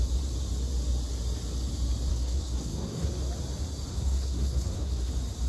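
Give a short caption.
Steady high-pitched buzzing hiss of insects in the undergrowth, over a low, uneven rumble on the microphone.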